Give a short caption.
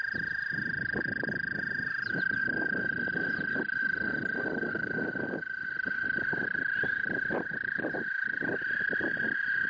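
Chorus of American toads, several long, high, steady trills overlapping at slightly different pitches, with individual trills stopping and new ones taking over. The toads call with their throat sacs blown up at a spring breeding pond. Irregular low noise rustles underneath.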